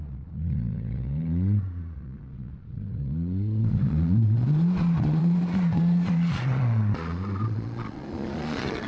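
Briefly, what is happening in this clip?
Volvo estate car's engine revving up and down over and over as the car slides on snow.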